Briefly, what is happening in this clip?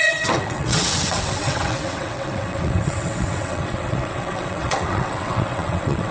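Narrow-gauge steam locomotive running.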